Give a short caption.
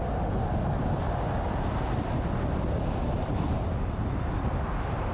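A car driving steadily: a continuous road and tyre noise with a low rumble, unbroken throughout.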